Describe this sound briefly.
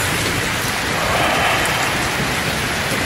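Steady rain ambience, a continuous even patter.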